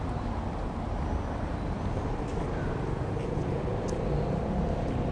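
Steady city street traffic: cars rumbling over a paving-stone road, with a few faint ticks on top.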